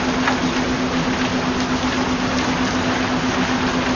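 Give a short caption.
Steady rain with scattered single drops pattering through it, over a constant low pure tone of the kind used as a binaural-beat frequency track.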